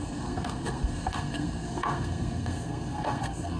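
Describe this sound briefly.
Large kitchen knife chopping small red chilies on a wooden cutting board.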